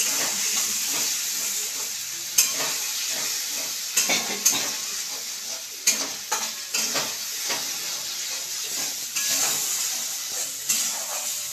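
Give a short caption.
Masala paste frying in oil in a metal kadai.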